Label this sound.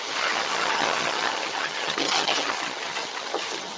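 drill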